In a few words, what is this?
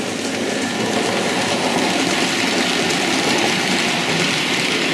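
model train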